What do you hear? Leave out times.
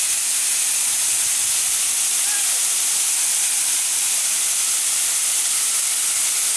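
Waterfall cascading down a rock face into a pool: a steady, even hiss of falling and splashing water.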